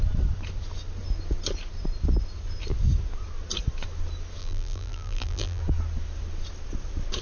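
Hand hoes chopping into loose garden soil, with scattered soft thuds and clicks, over a steady low rumble on the microphone.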